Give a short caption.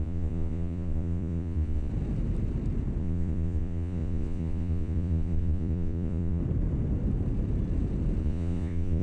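Wind buffeting an action camera's microphone in flight under a tandem paraglider, a steady low rumble with no let-up.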